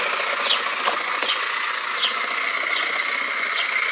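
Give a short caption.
Coal-fired vertical-boiler model steam locomotive running on its track.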